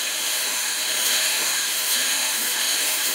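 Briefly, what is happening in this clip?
Electric motor running a spinning polishing wheel on its shaft, a steady buzzing whine made of many fixed tones that holds unchanged throughout.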